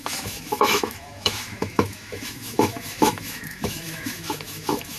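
Ridged wooden rolling pin rolling out paratha dough on a thick wooden board, giving a string of irregular light knocks and clicks, about two a second.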